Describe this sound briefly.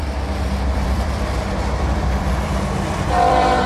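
CSX GE diesel locomotives working hard with a heavy drone as they pull a loaded coal train past, the lead unit's air horn sounding four blasts, long, long, short, long: the grade-crossing signal.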